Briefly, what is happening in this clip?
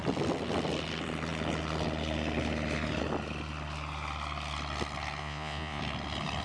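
Cessna 172N Skyhawk's four-cylinder Lycoming engine and propeller at full takeoff power as the plane rolls down the runway and climbs away.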